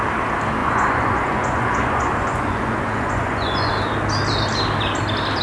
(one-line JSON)
{"title": "Karatza, Papagos, Greece - birds in the morining after a rainy day", "date": "2021-10-15 06:48:00", "description": "backyard of house, looking to Ymittos mountain and Attiki highway, recorded with Zoom h4n.", "latitude": "37.98", "longitude": "23.80", "altitude": "265", "timezone": "Europe/Athens"}